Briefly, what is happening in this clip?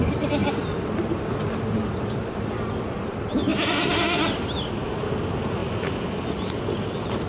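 Honeybees buzzing as they fly in and out of a hive entrance: a steady hum.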